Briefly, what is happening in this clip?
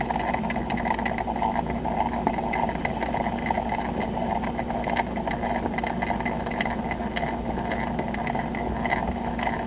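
Steady mechanical hum with a constant low tone and scattered faint ticks.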